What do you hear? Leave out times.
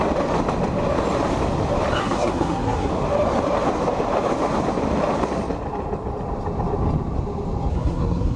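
Freight train cars rolling past at speed right beside the rail, wheels clattering and rumbling.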